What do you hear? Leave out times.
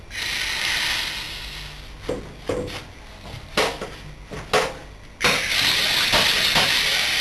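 Compressed air from an air gun hissing in bursts into a large scroll compressor that has its discharge valve removed and is being run as an air motor, with sharp metallic clicks and knocks from the scroll mechanism between the blasts. The tank's air pressure is running low, and big scroll compressors generally won't run below 90 psi.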